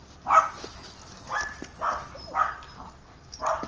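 A dog barking at play: about five short barks, half a second to a second apart.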